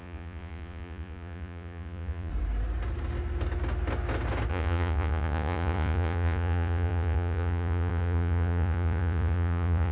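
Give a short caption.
Snobear tracked ice-fishing vehicle driving across the ice, heard from inside the cabin.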